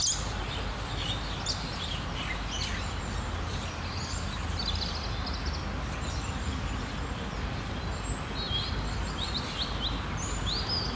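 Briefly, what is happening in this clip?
Small birds chirping.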